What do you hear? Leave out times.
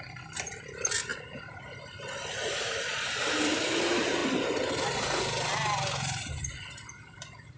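Wind and road noise heard from inside a moving vehicle with open sides.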